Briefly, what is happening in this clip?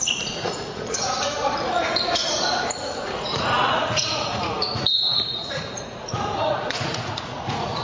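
Referee's whistle in a basketball game.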